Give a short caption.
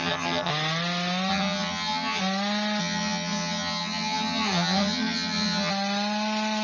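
Two-stroke chainsaw cutting through a felled teak log at high revs.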